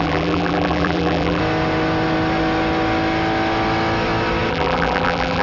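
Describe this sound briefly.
Porsche Cayman GT4 Clubsport's flat-six engine at full throttle, heard from inside the cockpit, its pitch climbing slowly under load.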